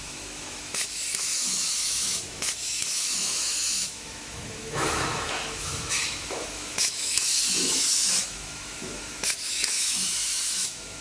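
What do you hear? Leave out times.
Automatic cable tie gun cycling over and over.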